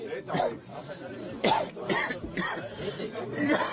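Several people talking in a crowded room, with a man coughing; the loudest cough comes near the end.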